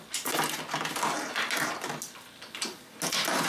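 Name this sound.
plastic packaging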